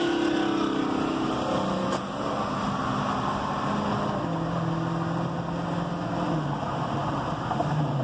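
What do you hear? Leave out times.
Dodge 6.4-litre 392 HEMI V8 engines accelerating hard side by side, one of them straight-piped, heard from inside a car's cabin. The engine pitch climbs and breaks off between gears.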